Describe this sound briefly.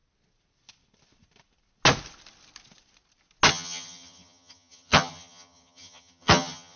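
Dry dead wood from a fallen tree being broken up for firewood: about ten sharp snaps and cracks at irregular intervals, some trailing off in a splintering crackle.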